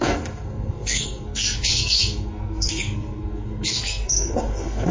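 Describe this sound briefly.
Small electric blower fan of a seed-hull winnower running with a steady hum.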